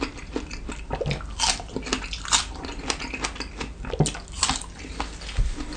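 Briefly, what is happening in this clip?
Close-miked, wet chewing of a fresh strawberry, with irregular juicy smacks and clicks of the mouth.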